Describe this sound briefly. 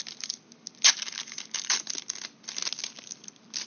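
Plastic wrapper of a 1990 Score football card pack crinkling and crackling as it is torn open by hand. The crackles come in a busy run.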